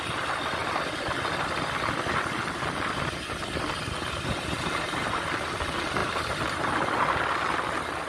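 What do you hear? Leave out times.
Steady noise on board a mechanised fishing trawler under way.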